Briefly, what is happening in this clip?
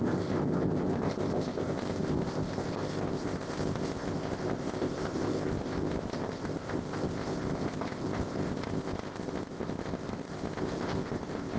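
S15 class steam locomotive No. 847 running along the line, heard close from beside its cab: a steady rush of wheels on the rails and the moving engine, with wind buffeting the microphone.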